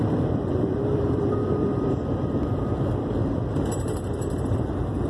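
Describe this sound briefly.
Steady road and engine noise inside a vehicle's cab moving at highway speed.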